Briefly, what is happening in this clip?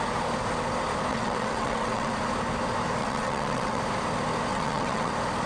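A class 153 diesel multiple unit's underfloor diesel engine running steadily.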